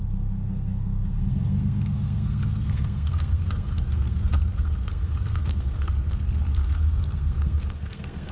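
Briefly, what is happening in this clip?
Idling engines of a Chevrolet pickup truck and a queue of stopped cars.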